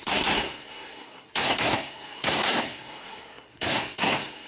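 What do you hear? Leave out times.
AR-15-style semi-automatic rifle fired in quick pairs: ten shots in five double taps, each shot trailing off in echo.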